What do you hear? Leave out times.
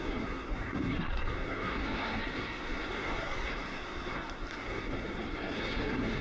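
Sea surf breaking and washing over a pebbly shore, with wind buffeting the microphone.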